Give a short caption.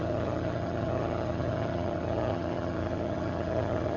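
Motorboat engine running steadily under way, an even, loud drone with a strong low hum whose pitch does not change.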